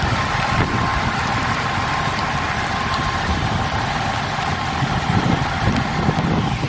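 Rain pouring onto a wet street, with wind rumbling on the phone microphone. Underneath runs the steady idle of a semi-truck's diesel engine and a faint steady hum.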